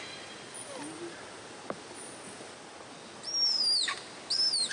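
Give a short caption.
Baby macaque crying.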